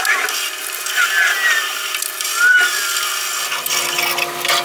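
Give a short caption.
A hand rubbing over a wooden knife handle in soft, irregular strokes, with a few faint squeaks and clicks.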